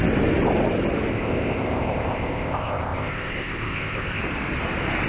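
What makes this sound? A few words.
ocean waves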